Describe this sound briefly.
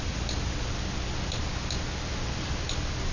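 Computer mouse clicking.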